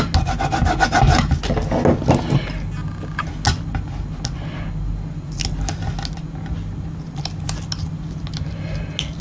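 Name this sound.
burnishing tool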